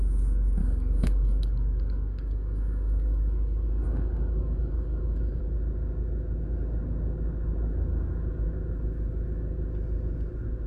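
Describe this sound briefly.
Street traffic: a steady low rumble of vehicles on a wide road.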